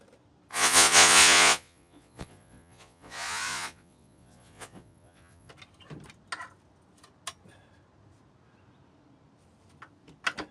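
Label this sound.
power tool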